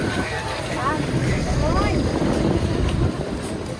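Motorbike engines running among a walking crowd, with scattered voices and wind on the microphone.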